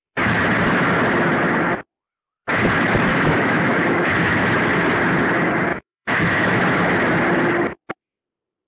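A 200 kJ CNC hydraulic die forging hammer working a hot workpiece, heard as three long stretches of loud, harsh noise that each cut off abruptly, with a short pop near the end.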